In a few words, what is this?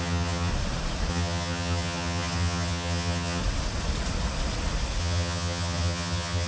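car wash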